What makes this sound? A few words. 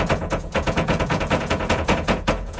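gunfire sound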